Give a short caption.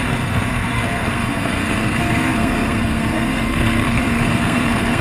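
2014 KTM 300 XC's two-stroke engine running under way at a steady pace, with an even, unchanging engine note. The owner calls the engine's performance undesirable.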